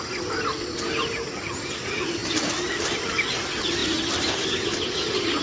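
Birds chirping, many short quick calls scattered throughout, over a low steady wavering hum.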